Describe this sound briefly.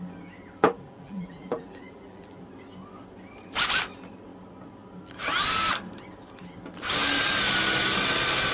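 Power drill boring a hole through a white-faced board with a makeshift cutter in place of a drill bit. The motor runs in a couple of short blips.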